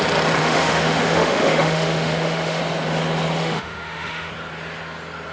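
Blizzard wind blowing hard, with a steady engine hum underneath. It starts suddenly, then cuts abruptly about three and a half seconds in to a quieter steady noise with the same hum.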